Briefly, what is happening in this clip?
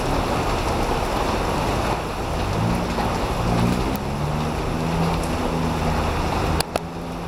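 Heavy rain falling steadily on a flooded street.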